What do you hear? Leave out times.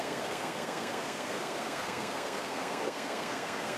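Shallow stream rushing steadily over rock, a constant even rush of flowing water.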